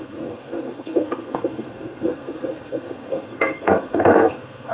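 Kitchen clatter by a wok: a few sharp clinks and knocks of a seasoning bottle, utensils and dishes being handled and set down, bunched about three and a half seconds in, one with a brief ring.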